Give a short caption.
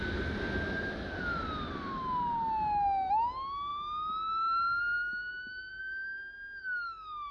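Police motorcycle siren wailing.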